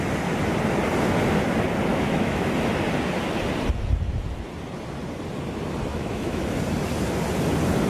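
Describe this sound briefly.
Small surf breaking and washing up a sandy beach.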